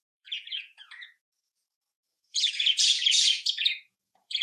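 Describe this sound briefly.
Sheet of paper rustling and crackling as it is folded and pressed flat, in irregular short bursts with brief pauses between them.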